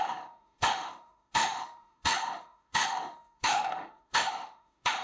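Duralumin plate glued to a metal rod slammed hard onto a wooden board like an axe, eight strikes about 0.7 s apart. Each strike is a sharp knock followed by a short metallic ring. It is a chopping test of a superglue-and-polysorb joint, soaked in water.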